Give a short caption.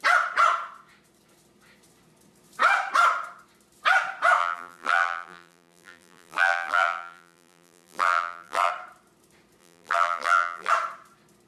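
Jack Russell Terrier barking excitedly at a laser-pointer dot, in quick clusters of two or three sharp barks with short pauses between them.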